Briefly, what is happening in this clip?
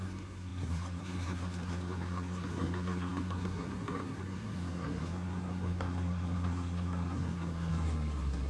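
Komatsu bulldozer's diesel engine running steadily at work.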